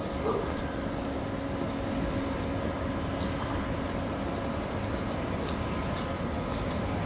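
VL8M eight-axle electric locomotive running: a steady low rumble with a faint steady hum over it.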